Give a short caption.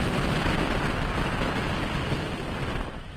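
Hawksky RC plane's electric motor and propeller in flight, picked up by the onboard camera's microphone: a steady whine under rushing wind noise.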